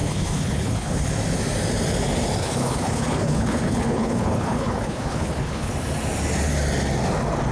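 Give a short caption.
Steady road and engine noise from a moving car.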